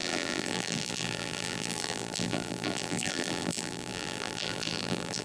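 Ratchet with a 6 mm Allen bit clicking in short, irregular runs as it undoes the hex head bolts on an air compressor's cylinder head, with a few sharper metal clicks from about a second in.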